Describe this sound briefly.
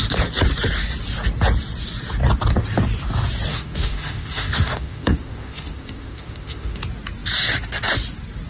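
A parcel being unpacked by hand.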